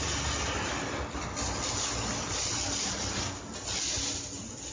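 Plastic-gloved hands rustling and pressing loose potting soil into a glass terrarium bowl, a soft irregular crumbling and crinkling over a low, steady rumble.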